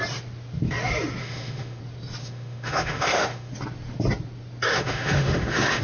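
Hands rummaging in a cardboard box packed with foam inserts: foam and cardboard rubbing and scraping in several short bursts, the loudest about three seconds in and through the last two seconds, over a low steady hum. Picked up by a phone's microphone.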